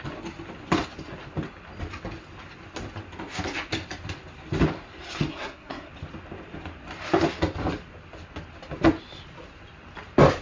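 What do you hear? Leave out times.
Hands cutting open and handling a cardboard collectibles box.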